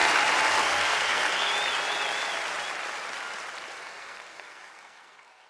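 Live concert audience applauding and cheering, with a few high whistles, fading out steadily to silence.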